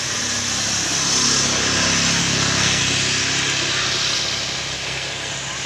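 Bajaj NS200 single-cylinder engine idling steadily through a short aftermarket exhaust. A louder swell of broader noise rises and fades around the middle while the idle pitch stays level.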